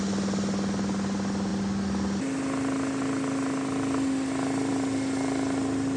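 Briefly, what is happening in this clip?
Robinson R44 helicopter in flight, heard from inside the cockpit: the steady drone of its six-cylinder Lycoming piston engine, rotors and transmission, with a constant hum-tone.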